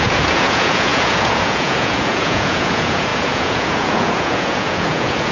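A steady, even hiss with no speech, with a few soft low bumps in the first half second.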